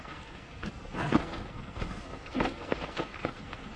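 Santa Cruz mountain bike rattling and knocking as it rolls down over rock, with irregular clicks and clunks and a couple of louder thuds, about a second in and again past two and a half seconds.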